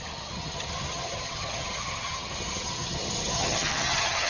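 Electric dirt bike riding, its motor giving a faint steady whine, with a rushing hiss of tyres and wind that swells and is loudest near the end.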